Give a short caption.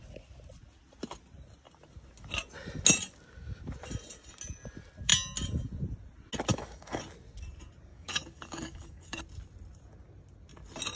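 Steel pipe and flat-bar bracket being handled and bent by hand, giving scattered sharp metallic clinks and knocks.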